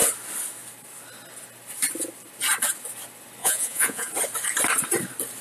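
Small objects being handled at a desk: scattered light clicks and knocks, the loudest a sharp click just after the start, with quiet gaps between.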